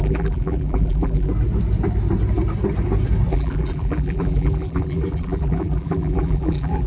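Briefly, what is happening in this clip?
Small crawler excavator's diesel engine running steadily, heard from inside the cab, with rapid clicking and clatter over it as the machine travels with a loaded bucket.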